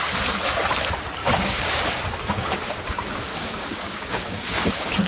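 Water rushing and splashing along the hull of a small wooden sailboat under sail through choppy swell, with wind on the microphone. A louder slap of water comes about one and a half seconds in.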